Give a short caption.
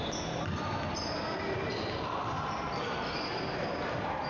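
Basketball game play in a gym: a ball bouncing on the hardwood court with sharp thuds now and then, brief high-pitched sneaker squeaks, and players' and spectators' voices echoing around the hall.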